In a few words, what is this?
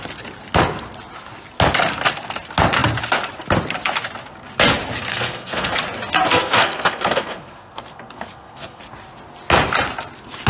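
sledgehammer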